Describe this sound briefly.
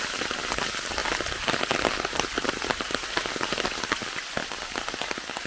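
Rain falling through a forest.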